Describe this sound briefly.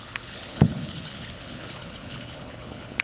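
Ground fountain firework hissing as it sprays sparks, with scattered sharp cracks and pops.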